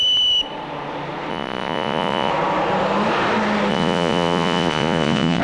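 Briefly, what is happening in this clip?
Mitsubishi Lancer WRC's turbocharged four-cylinder rally engine revving hard over several passes, its pitch climbing and dropping again and again through gear changes.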